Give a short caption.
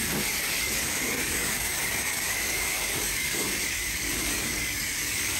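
Self-serve car wash high-pressure wand spraying water onto a car's body: a loud, steady hiss of spray that holds without a break.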